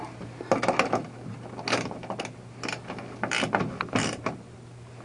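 Ratchet wrench clicking in short, irregular runs as it tightens 10 mm nuts onto the bolts of a greenhouse's metal roof frame; the clicking stops about a second before the end.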